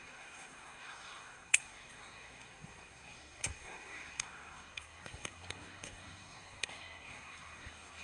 collab-20220510 ParcGuineueta Humans Nice
Urban Ambience Recording in collab with La Guineueta High School, Barcelona, April-May 2022. Using a Zoom H-1 Recorder.